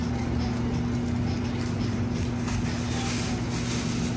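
Steady electrical hum of commercial kitchen equipment such as refrigeration or a soda fountain, with faint rustling of wrapping paper and plastic as a sandwich is wrapped.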